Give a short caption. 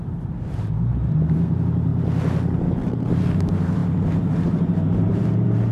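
Ford F-150 Raptor R's 700 hp supercharged 5.2-litre Predator V8 working under load as the truck climbs rocks in two-wheel drive with the rear differential open. The exhaust is likely in its loud Baja setting.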